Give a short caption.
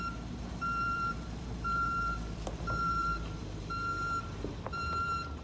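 Cab-over truck's engine running as it turns and reverses.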